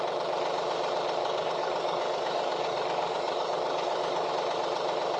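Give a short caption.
Tractor engine idling steadily, an even hum that does not change.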